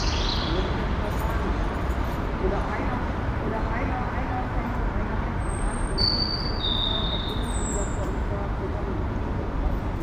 Neue Maastrichter Str., Köln - bird, train, street ambience
early morning street ambience, a bird in the tree, a train passes-by
(Sony PCM D50)
3 March, 18:35